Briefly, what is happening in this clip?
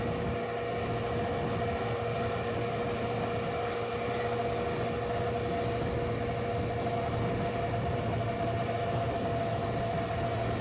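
Caterpillar PM102 cold planer (road milling machine) running loud and steady.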